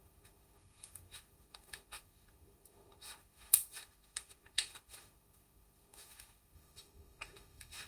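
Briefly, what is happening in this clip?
Slime being kneaded, folded and stretched by hand: irregular sticky crackles and small pops.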